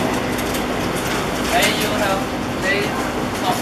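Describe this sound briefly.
Voices shouting and calling out across a football pitch during play, in short bursts, over a steady background hum and outdoor noise.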